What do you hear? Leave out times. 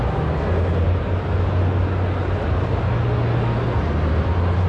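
Crowded exhibition-hall ambience.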